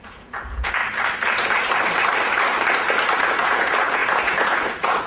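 Audience applauding, starting about half a second in and dying down about four and a half seconds in.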